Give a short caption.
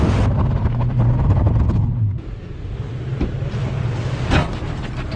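Toyota Tacoma pickup fording a river: a loud rush of splashing water.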